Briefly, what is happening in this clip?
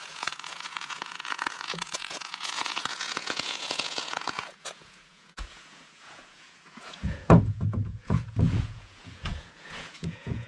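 Foam gun dispensing expanding insulation foam into a gap.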